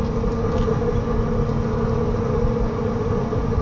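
Pellet smoker running, its fan giving a steady hum over a low rumble.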